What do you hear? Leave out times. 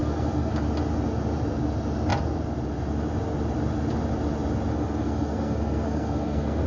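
JCB 3DX backhoe loader's diesel engine running steadily under load while the backhoe digs and swings soil into a dump truck.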